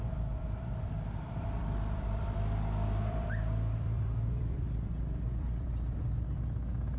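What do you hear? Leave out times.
Motor vehicle engine running nearby, a steady low hum amid street noise.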